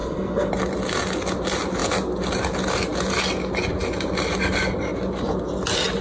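A knife sawing through a toasted sourdough panini, with repeated crisp scraping and crunching of the crust, and two sharp knocks near the end.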